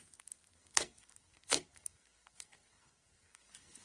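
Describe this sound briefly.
Thick glossy cream slime, mixed with makeup and clay, being squeezed and kneaded by hand, giving sharp, irregular popping clicks as air pockets are pressed out, with soft squishing between them.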